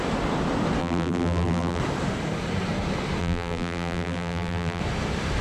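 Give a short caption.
Surf breaking and washing over a rocky, sandy shore, with wind buffeting the microphone.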